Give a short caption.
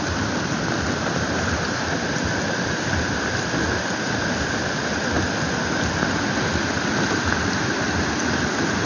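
Steady heavy rain falling on grass, ivy leaves and a puddled track, with scattered small drips.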